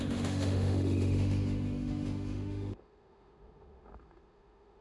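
Small motor scooter's engine running as it rides up close and passes, getting louder to a peak about a second in, then stopping abruptly; only quiet open-air background follows.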